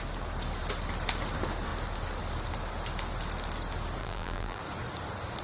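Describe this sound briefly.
Wood fire burning in a wood stove: a steady crackling hiss with frequent sharp pops and snaps.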